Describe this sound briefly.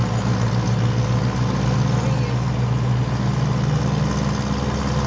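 Jeepney's Mitsubishi 4D30 four-cylinder diesel engine running on the move, its pitch drifting up and down a little as the revs change.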